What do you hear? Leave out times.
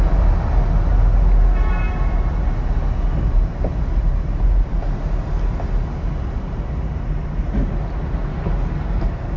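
Steady low rumble of a car driving slowly in city traffic, heard from inside the cabin: engine and tyre noise.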